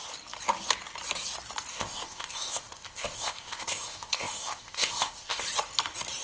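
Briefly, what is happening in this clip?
A kitchen knife stirring salt that has not yet dissolved into water in a plastic measuring jug: fast, continuous scraping and clicking of the blade and salt against the jug's bottom and sides.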